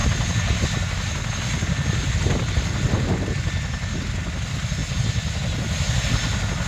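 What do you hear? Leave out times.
Boeing CH-47 Chinook on the ground, its tandem rotors turning and twin turboshaft engines running steadily: a dense low beat of the rotor blades under a thin high turbine whine.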